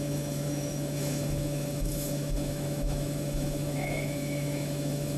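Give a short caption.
Small plastic vent-fin pieces being handled and glued.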